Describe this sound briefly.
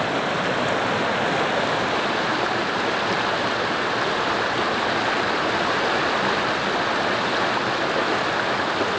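A fast-flowing river rushing over rocks: a steady, even rush of water.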